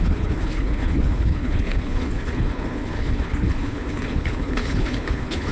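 Mountain bike tyres rolling along a road, with wind buffeting the microphone as a steady rumble.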